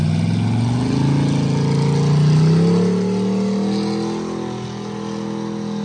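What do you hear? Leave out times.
Mud truck engine revving in repeated short bursts.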